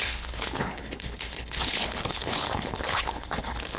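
Pokémon Paldea Evolved booster pack's foil wrapper being torn open and crinkled by hand: dense, irregular crackling that stops near the end.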